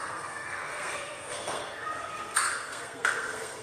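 Two sharp, ringing taps about two-thirds of a second apart.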